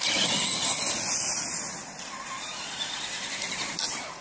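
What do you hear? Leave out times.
Stock Traxxas Summit 1/10 RC truck on a 4S LiPo, its brushed electric motor and geared drivetrain whining in repeated bursts of throttle.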